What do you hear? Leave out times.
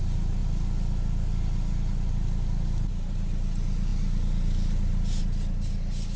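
Car-crushed can of carbonated energy drink spraying its contents out of the split with a steady hiss, over the low rumble of the car's engine idling.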